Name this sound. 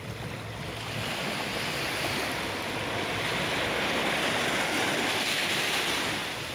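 ocean waves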